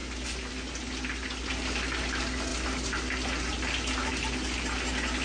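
Wire whisk stirring a thin liquid sauce in a stainless steel skillet: steady swishing and sloshing, with light ticks of the wires against the pan, over a faint steady hum.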